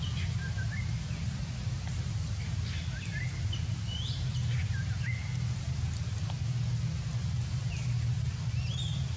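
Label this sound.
birds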